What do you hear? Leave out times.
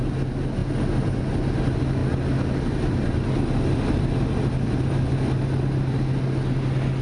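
Pilatus PC-6 Porter's turboprop engine and propeller droning steadily in flight, heard inside the cockpit as a constant low hum under a dense rush of noise.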